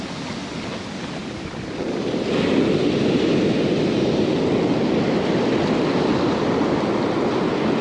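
Ocean surf breaking and washing up the sand, growing louder about two seconds in as a wave rushes in, with wind on the microphone.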